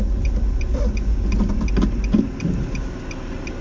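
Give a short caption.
Inside a car cabin: engine and road rumble as the car pulls out of a junction and drives on.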